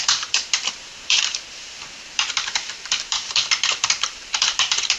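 Computer keyboard being typed on: a run of quick, faint keystrokes with a short pause near the middle.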